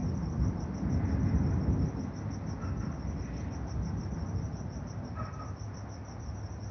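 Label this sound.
thunder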